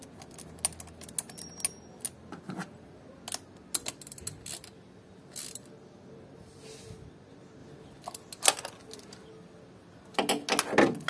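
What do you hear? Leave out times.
Irregular metallic clicks and clinks of hand tools on the engine: a spark plug socket, extension bar and ratchet being handled while spark plugs are changed.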